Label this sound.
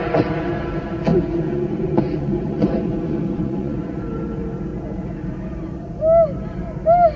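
woman's voice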